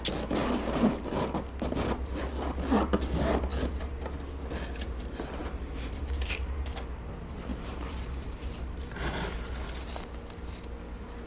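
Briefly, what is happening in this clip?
Thick built-up frost in a chest freezer being scraped and pried loose with a scraper and a gloved hand, giving irregular crunching, scratching strokes.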